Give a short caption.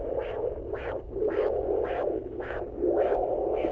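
Handheld fetal Doppler monitor picking up a baby's heartbeat through its speaker.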